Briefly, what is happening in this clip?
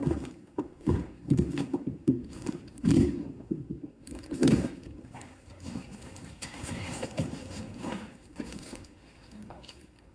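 Wire cutters snipping lead wires off an electric motor's copper windings: a series of sharp clicks and snips amid rustling and handling of the copper coil.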